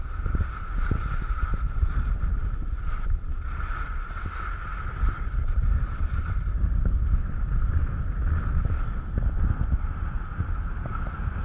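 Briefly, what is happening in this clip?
Steady rushing noise of skiing downhill.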